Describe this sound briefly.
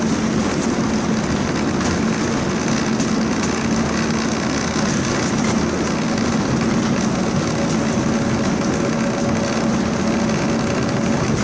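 Interior of a moving MAN 18.240 single-deck bus: the diesel engine runs at a steady note under road noise and body rattles.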